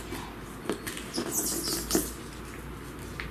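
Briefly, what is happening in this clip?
Folding pocketknife cutting and scraping along the glued top seam of a cardboard box.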